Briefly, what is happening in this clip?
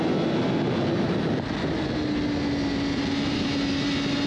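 BMW S1000RR's inline-four engine running at high, fairly steady revs under rushing wind. The engine pitch drops a few times and climbs again as the rider changes gear and accelerates.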